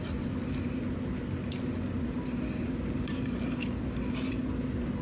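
A fork clicking and scraping against a metal plate as it digs into rice, with hands pulling apart saucy stewed chicken; a few sharp clinks, the loudest about three seconds in, over a steady low hum.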